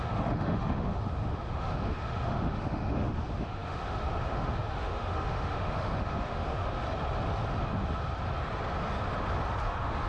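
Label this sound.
wind noise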